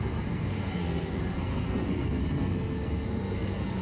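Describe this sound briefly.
The Mitsubishi MRJ90's two Pratt & Whitney PW1200G geared turbofans rumbling at climb power as the jet climbs away after takeoff, slowly fading.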